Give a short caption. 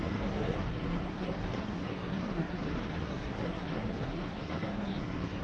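Wind buffeting the microphone over the steady wash of surf breaking at the foot of a sea cliff.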